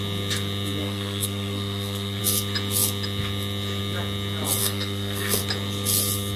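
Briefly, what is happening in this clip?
Steady mains hum from a homemade transformer battery charger, running under load as the power supply for zinc electroplating, with a few faint clicks scattered through.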